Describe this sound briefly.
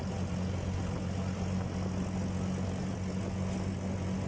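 Small engine of a motor rickshaw running steadily at cruising speed: a constant low drone, with road noise over it.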